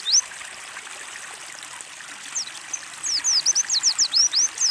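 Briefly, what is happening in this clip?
Pleci (white-eye) singing in long phrases of rapid, high twittering notes, four phrases with short pauses between, over steady trickling water.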